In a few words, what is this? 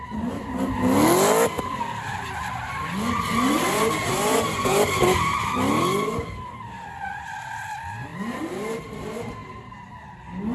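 car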